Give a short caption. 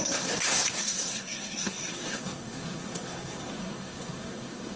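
Fishing rod and reel being handled in an ice shelter as a fish is hooked.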